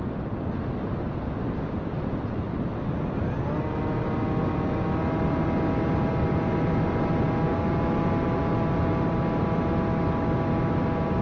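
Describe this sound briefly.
Loud wind rush over the onboard microphone of a small electric FPV flying wing in flight.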